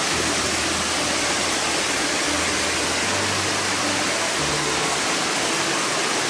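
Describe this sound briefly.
Creek water cascading over sloping bedrock in a small waterfall: a steady, even rush of water.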